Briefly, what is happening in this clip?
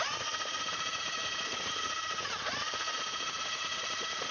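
Electric drill mixing groundbait: the motor whines steadily at high speed.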